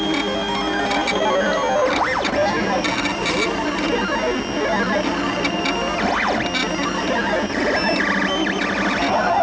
Sound effects > Other
real printer in a garage printing on some plastic sheet. Recorded with a phone samsung s21
printer, garage, plastic